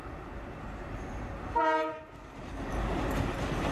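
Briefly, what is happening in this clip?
Indian Railways diesel locomotive hauling a passenger express approaches at speed, its rumble growing.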